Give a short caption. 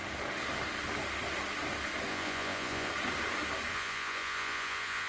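Electric kettle heating water: a steady hiss that slowly grows louder, over a low appliance hum.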